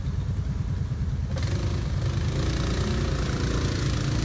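Quad bike engines running, a low steady idle close by; about a second and a half in a louder hissing rush joins with an engine revving up as a quad churns through deep mud.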